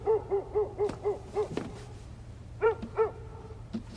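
A rapid series of short owl-like hooting calls, each rising and falling in pitch: about eight in under two seconds, then a pause and two more near the end.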